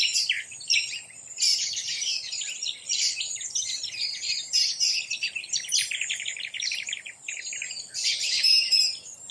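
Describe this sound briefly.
A chorus of many birds chirping and twittering at once, an unbroken stream of quick, high calls.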